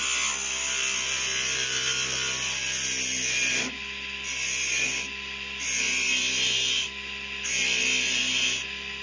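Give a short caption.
A mini wood lathe's small motor runs steadily with a humming whine while a hand-held chisel cuts into spinning low-density balsa.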